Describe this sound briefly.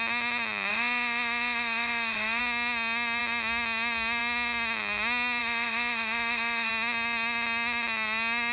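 Cox .049 glow engine of a Cox Fokker D-VII model plane running at full speed on a test run, a steady high-pitched buzz.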